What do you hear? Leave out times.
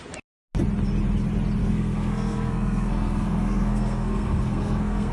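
Steady vehicle engine hum with street noise.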